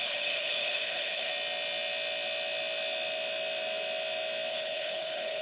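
Outdoor refrigerator's compressor running with a steady hum and a thin high whine, with no groaning. This is the sound of it running normally and starting to cool after its start relay and thermal protector were replaced.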